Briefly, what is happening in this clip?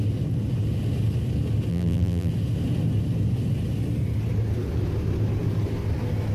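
New Holland TR88 combine harvesting corn, heard from inside the cab: a constant, loud drone of engine and threshing machinery, with a strong low hum.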